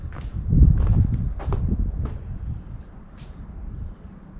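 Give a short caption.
Footsteps on a snowy, slushy footpath, irregular steps over a strong low rumble on the microphone.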